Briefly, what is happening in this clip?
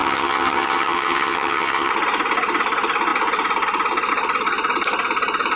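Sonalika DI 35 tractor's three-cylinder diesel engine running steadily under load, straining to pull a trailer heaped with sand out of a muddy rut.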